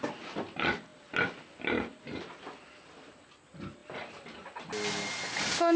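Domestic pigs grunting, about five short grunts spread over four seconds. About four and a half seconds in, the sound cuts suddenly to the steady hiss of a garden hose spraying water.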